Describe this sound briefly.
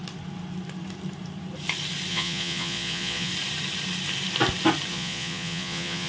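Sliced onion and garlic sizzling in oil in a pot, stirred with a wooden spatula that knocks and scrapes against the pan in short, irregular clicks.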